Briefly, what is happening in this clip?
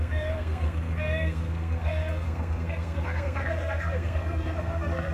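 Diesel engine of a tracked hydraulic excavator running with a steady deep drone as the machine creeps forward.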